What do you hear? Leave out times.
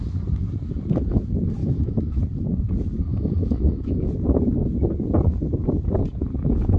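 Wind rumbling on the microphone, with irregular footsteps on the bridge's wooden deck boards.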